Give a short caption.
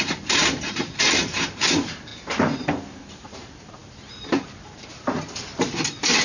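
Hand plane shaving the sawn edges of a plywood seat board to take off splinters.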